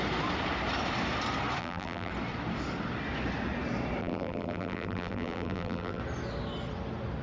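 Blue Streak, a Philadelphia Toboggan Coasters wooden roller coaster: a train rumbling and clattering along its wooden track as it passes, fading gradually as it moves away.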